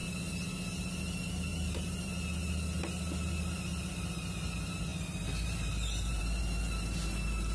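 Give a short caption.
Steady high-pitched whine of a grinder running nearby, over a low steady hum.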